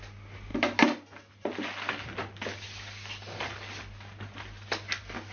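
Packaging being handled as a soundbar is lifted out of its box: a couple of sharp knocks about a second in, then rustling and crinkling of the wrapping, with a few sharp clicks near the end.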